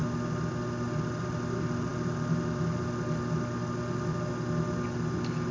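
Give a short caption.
Electric potter's wheel running with a steady hum while wet clay is worked on it by hand and a rib.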